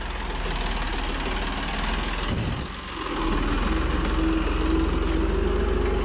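Massey Ferguson 9500 tractor's diesel engine running steadily under load while it pulls a three-bottom mouldboard plough through the soil. There is a brief dip about two and a half seconds in, after which a steady hum joins the engine.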